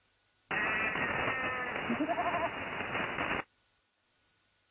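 Shortwave radio signal on 6660 kHz heard in lower sideband: about three seconds of weird animal-like calls with sweeping, wavering pitch, narrow and thin-sounding. It switches on and off abruptly, leaving faint hiss and a faint steady tone on either side.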